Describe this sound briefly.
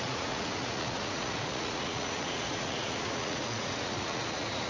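Rotogravure printing machine for plastic film running: a loud, steady, even rushing noise with faint steady high whines in it.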